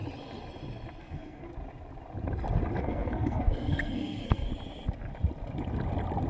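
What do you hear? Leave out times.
Hookah diver breathing underwater through a surface-supplied air regulator: a bubbling rumble of exhaled air that swells and fades several times, with hissing bubble bursts on some of the breaths.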